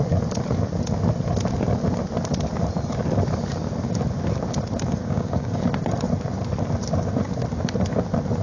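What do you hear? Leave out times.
A canvas plimsoll burning in open flames.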